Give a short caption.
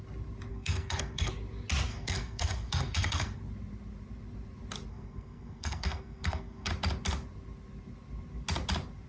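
Keystrokes on a computer keyboard typing text, in quick runs of clicks with short pauses between words and phrases.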